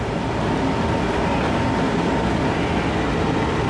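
Steady background noise with a faint constant hum and no distinct events apart from a couple of faint ticks.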